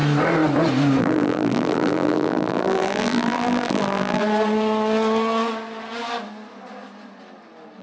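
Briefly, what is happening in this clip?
Racing sports-prototype engine revving up and falling back again and again through a cone slalom, with tyre squeal.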